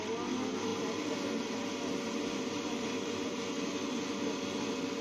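Electric mixer grinder running steadily, its steel jar grinding dried Kashmiri chillies into powder: a loud, even motor whine over the grinding noise.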